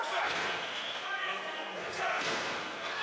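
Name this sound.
wrestling strikes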